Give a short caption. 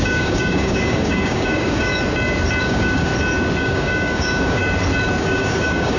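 Autorack freight cars rolling steadily past, their wheels rumbling and clattering on the rails, with steady high-pitched ringing tones running over the top.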